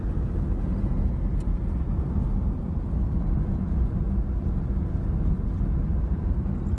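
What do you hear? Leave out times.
Steady engine and road noise inside a moving car's cabin.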